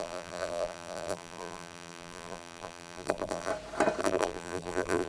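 Screws being driven into the back plate of a metal guitar-pedal enclosure: faint small metallic clicks and scrapes of screwdriver and screws. They come in two spells, with a quieter pause between.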